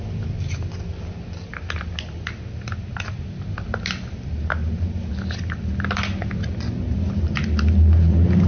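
Foil sauce pouch crinkling and crackling in irregular small clicks as it is handled and squeezed, emptying beef curry onto rice, over a low steady hum that grows louder near the end.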